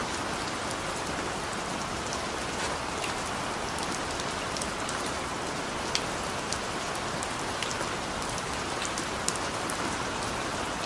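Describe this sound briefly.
Steady rain falling on a path and leafy branches: an even hiss with many scattered sharp ticks of individual drops.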